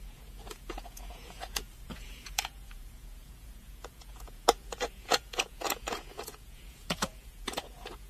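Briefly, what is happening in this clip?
Irregular small clicks and taps of a screwdriver working the battery-cover screw on a plastic multimeter case.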